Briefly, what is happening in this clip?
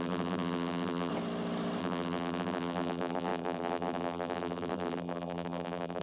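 Emergency vehicles' engines idling, a loud, steady hum with a constant pitch.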